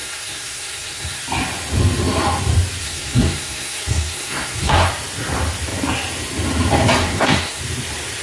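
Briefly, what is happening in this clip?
Sewer inspection camera's push cable being pulled back out of the line: scattered knocks and rattles.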